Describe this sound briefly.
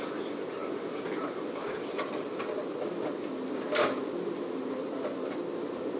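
Small clicks and rattles of medicine bottles and syringes being handled at a shelf.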